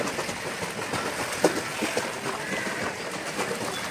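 Water splashing from a swimmer's flutter kick while holding a kickboard, with one sharper splash about one and a half seconds in.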